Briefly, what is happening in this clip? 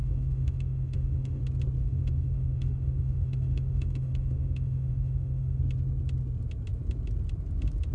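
Motor vehicle running: a steady low rumble with a drone that drops out and comes back, and scattered light clicks and rattles.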